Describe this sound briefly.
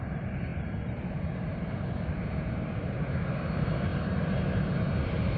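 Boeing 747-400's four turbofan engines on final approach, passing close by: a loud, steady jet roar with high fan whines.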